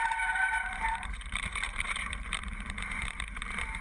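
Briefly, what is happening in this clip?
Mountain bike running fast down a loose gravel track, heard from a camera mounted on the bike: steady tyre rumble and crunch on the gravel with wind buffeting the microphone. A few brief high-pitched tones come and go through the ride.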